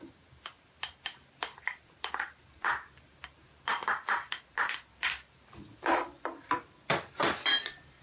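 A plastic spatula clinking and scraping against a ceramic bowl in a quick, irregular run of knocks as diced pineapple is pushed off into a frying pan. The knocks stop about eight seconds in.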